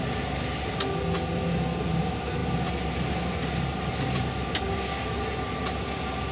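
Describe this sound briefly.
Tower crane hoist machinery running steadily while the hook block is lowered.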